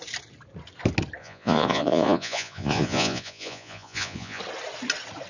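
Spoons clicking and scraping on plates, with water sloshing against a small boat's hull, loudest about one and a half seconds in.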